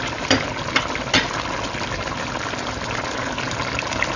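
Crab curry in coconut milk simmering in a stainless pot, a steady bubbling hiss, with three sharp clicks in the first second and a half.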